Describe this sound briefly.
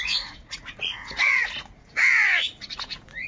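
A flock of house crows calling over one another, many short harsh calls coming thick and fast, with higher chirps mixed in.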